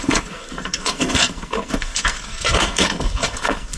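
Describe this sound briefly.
Digging tool chopping and scraping into packed dirt and loose stone in a narrow rock crevice.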